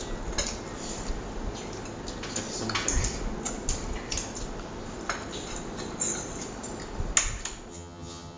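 Spoons and forks clinking and scraping against plates as food is eaten, in scattered small clicks, with one sharper clink about six and a half seconds in.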